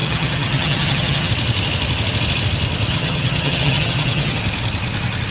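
Steady low engine rumble of slow street traffic, with motorcycle and motorcycle-tricycle engines close by, heard from inside a vehicle.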